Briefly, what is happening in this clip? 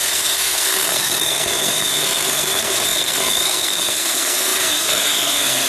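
O-CONN 24V cordless mini chainsaw running under load, its chain cutting through wood with a steady high-pitched motor whine and the rasp of the cut.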